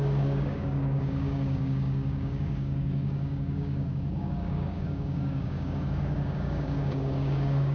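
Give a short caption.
Stand-on commercial mower's engine running at steady speed with the blades cutting tall, dry grass.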